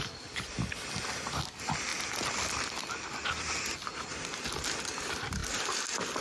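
Puppies tussling and rolling on loose gravel, the stones crunching and scraping under them, with puppy panting. A few louder short sounds come about five and a half seconds in.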